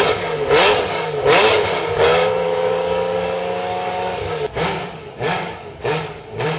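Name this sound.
car engine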